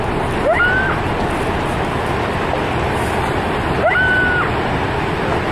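Two short animal calls about three and a half seconds apart, each sweeping quickly upward and then holding one pitch for about half a second before dropping off, over a steady rushing noise.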